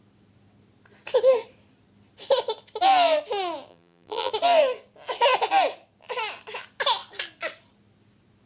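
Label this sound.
baby laughter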